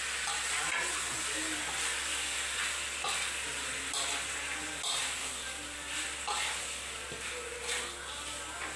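Eel pieces in spice paste sizzling in a wok while a spatula stirs them, with sharp knocks of the spatula against the wok several times at uneven intervals.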